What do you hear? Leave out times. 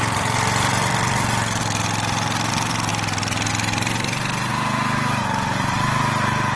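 Engine of a walk-behind two-wheel tractor running steadily while it pulls a plough through the soil.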